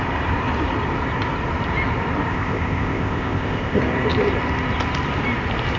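Steady outdoor background noise with faint bird calls now and then.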